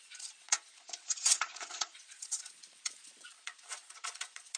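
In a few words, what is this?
hammer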